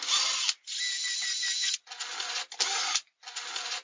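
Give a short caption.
Plywood being marked and handled: pencil scratching, and boards rubbing and scraping as they are fitted together.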